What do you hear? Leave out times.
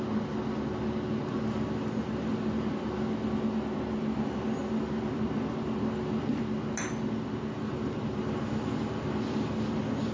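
A steady low mechanical hum.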